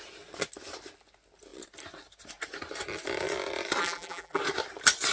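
Sellotape on a box being cut and torn open: scattered scrapes and rustles, a longer tearing scrape about two and a half to three and a half seconds in, then a run of sharp clicks near the end.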